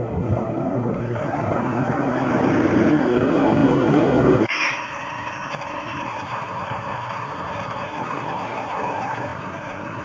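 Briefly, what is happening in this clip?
Brushless electric motor of an OFNA GTP on-road RC car on a high-speed run.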